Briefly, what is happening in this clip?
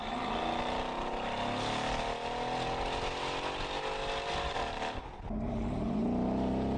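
Mercedes-AMG G63 twin-turbo V8 through a full Quicksilver exhaust, pulling hard: the revs climb again and again with a drop at each gear change.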